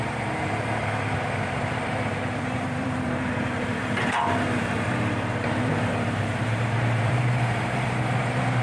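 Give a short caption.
Komatsu PC120-5 hydraulic excavator's diesel engine running, its note rising and holding in two long stretches as the hydraulics take load while it digs and swings sand.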